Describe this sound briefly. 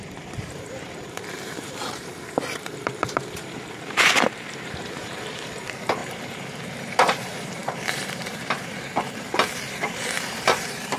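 Knife strokes on a cutting board as red peppers are chopped.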